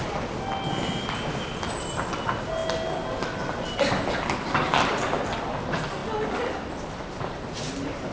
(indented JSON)
{
  "title": "Tokyo, entrance to the Ochanomizu station - evening commuters",
  "date": "2013-03-28 22:10:00",
  "description": "the place was dense with people, talking and rushing somewhere, beeps of the tickets gates, utility man cleaning the floor and moving stuff.",
  "latitude": "35.70",
  "longitude": "139.76",
  "altitude": "18",
  "timezone": "Asia/Tokyo"
}